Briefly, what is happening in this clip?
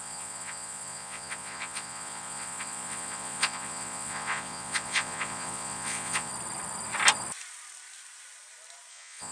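Crickets chirring steadily in a high, pulsing drone, with scattered light clicks and taps as a bolt is worked by hand.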